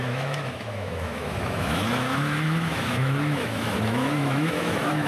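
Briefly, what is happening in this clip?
A modified off-road 4x4's engine revving hard in repeated rising and falling surges as it claws up a steep muddy slope, over a steady hiss of tyres spinning and throwing mud.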